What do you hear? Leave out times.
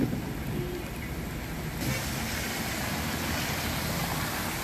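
Road traffic in heavy rain: tyres hissing on wet roads and car engines rumbling, over a steady wash of rain.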